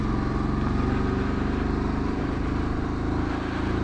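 Motorcycle engine running steadily while being ridden at road speed, its exhaust beat even throughout.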